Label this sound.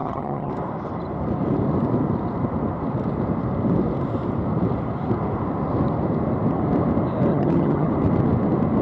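jet engine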